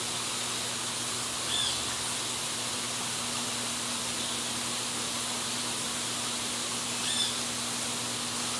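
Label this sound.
bird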